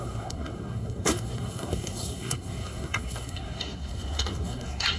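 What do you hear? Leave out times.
A few sharp, isolated clicks and light taps over a low steady hum: hands working the O2 sensor's plastic wiring connector and harness.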